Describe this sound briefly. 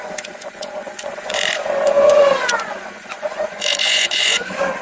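A hand pick scraping leftover aluminium from the old cup out of a bicycle's steel bottom bracket shell: short rasping strokes that start and stop sharply, mixed with squeaky rising-and-falling squeals of metal on metal.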